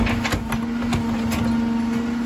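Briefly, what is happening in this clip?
Rear-loader garbage truck running its cart tipper.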